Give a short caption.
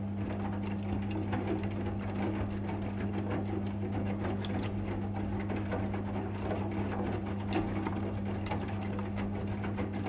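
AEG Lavamat 8000 Series front-loading washing machine tumbling a load of towels and socks in rinse water: sloshing and splashing with many small knocks as the drum turns, over a steady low hum.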